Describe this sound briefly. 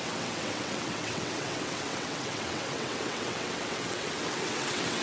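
Fast river water rushing over a small waterfall.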